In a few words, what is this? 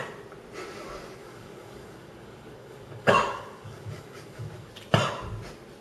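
cough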